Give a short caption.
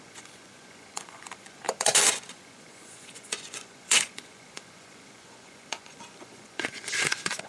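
DVD discs handled in a clear plastic multi-disc case: several short bursts of plastic clicking and rattling as discs come off and go onto the case's hubs.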